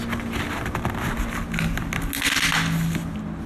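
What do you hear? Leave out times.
Hands handling a cardboard shipping box sealed with clear packing tape: scattered crinkling and scraping of tape and cardboard.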